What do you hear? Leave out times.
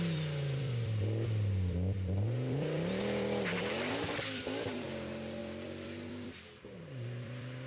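Tuned 2.2-litre five-cylinder turbo engine of a 1992 Audi S2 Coupé accelerating hard, its revs rising and dropping repeatedly as it shifts through the gears.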